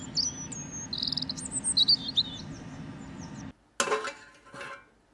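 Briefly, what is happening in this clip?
Small birds chirping and whistling over a steady low background hum, which cuts off abruptly.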